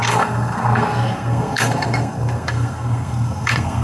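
A few light clicks and taps from handling the catch and gear close to the microphone, over a faint low hum that pulses about four times a second.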